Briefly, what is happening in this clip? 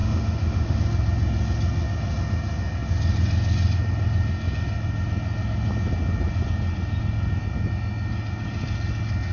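Freight train of tank cars rolling past: a steady low rumble of wheels on the rails.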